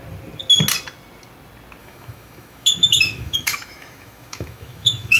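Pizza cutter wheel rolling through dough on a wooden board, in three bursts of strokes: short clicks and high squeaks from the wheel, with a low rumble of the blade pressing along the board under the later strokes.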